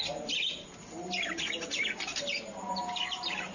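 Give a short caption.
Budgerigars chattering: a rapid run of short, sharp high chirps and squawks.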